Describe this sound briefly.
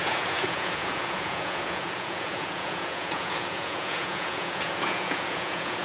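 Steady rushing noise filling an indoor tennis hall, broken by a few sharp knocks of a tennis ball being struck.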